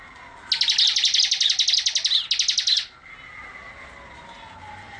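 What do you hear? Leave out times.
Bar-winged prinia (ciblek) singing.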